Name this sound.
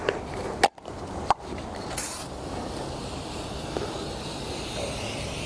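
spray bottle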